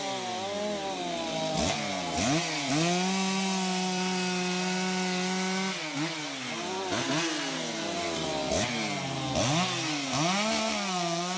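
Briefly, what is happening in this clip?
Chainsaw cutting through a thick tree trunk at full throttle. Its pitch repeatedly drops as the chain bogs down in the wood and climbs back as the cut eases, with steadier high-revving stretches in between.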